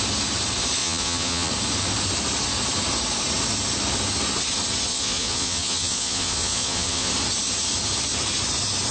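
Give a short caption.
Abrasive blast cabinet gun hissing steadily as compressed air and grit strip old paint and rust from a metal part of an antique electric chisel.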